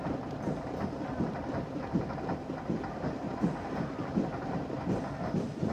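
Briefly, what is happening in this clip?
Steady din of a football stadium crowd, a dense mass of voices and noise with no single clear sound standing out.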